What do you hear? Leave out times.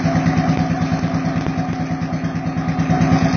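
HMT 5911 tractor's diesel engine running with a steady, rapid pulsing note.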